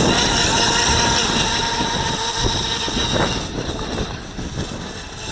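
Small brushed electric motor of a WLtoys WL912 RC speed boat running at speed with a steady high whine that fades as the boat moves away. Gusts of wind on the microphone near the start and about three and a half seconds in.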